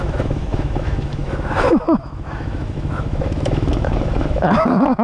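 Small cub-style motorcycle engine, an Aveta RangerMax Explorer 130, running at low speed on a rough dirt track with a steady low rumble. A short falling vocal shout comes about two seconds in, and a voice near the end.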